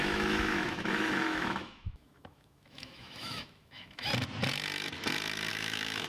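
Bosch cordless impact driver driving a large wafer-head screw into the wooden jamb beside a garage door panel. It runs in two bursts of about two seconds each, with a brief blip between them, and the second burst cuts off sharply near the end.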